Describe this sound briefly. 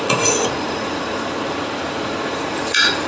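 Kitchen clatter.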